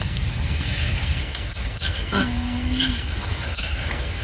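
Young macaques calling: three sharp, high squeaks, with a short, level, coo-like call about halfway through.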